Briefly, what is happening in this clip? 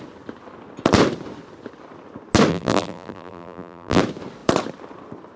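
Memory Fireworks 'Dakota King Salmon' 200-gram consumer cake firing.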